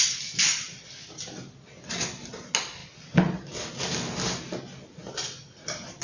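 Cardboard box being handled and opened with gloved hands: irregular scraping and rustling of the cardboard and its packing tape, with a few sharp clicks and one heavier knock about halfway through.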